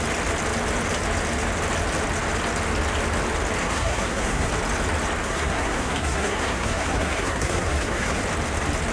Soundscapes > Nature
ORTF Stereo with 2 x Lewitt LCT540S and Zoom F3 First Autumn Rain in the western algarve on a terrace with corrugated sheet roof, wood ground surrounded by plants and trees in an rural area